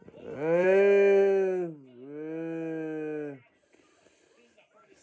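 A loud, drawn-out moo in two long parts: the first holds steady for about a second and a half, then dips in pitch and carries on lower and quieter for over a second.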